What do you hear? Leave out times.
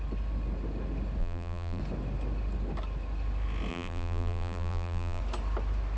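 1960 Ford Thunderbird's power convertible top mechanism working as the top rises out of the trunk.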